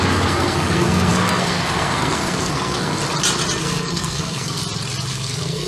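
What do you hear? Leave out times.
Chicken pieces deep-frying in hot oil in a wok.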